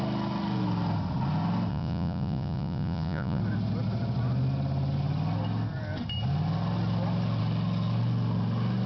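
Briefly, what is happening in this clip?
Big-block V8 of a lifted Ford pickup revving hard through a mud pit.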